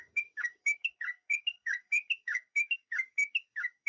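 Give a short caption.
Yellow-vented bulbul (trucukan) singing.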